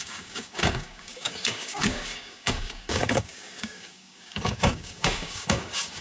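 Plastic interior trim on a pickup's dash being pressed and tapped into place: a string of about nine sharp clicks and knocks with short pauses between, as the clips snap in.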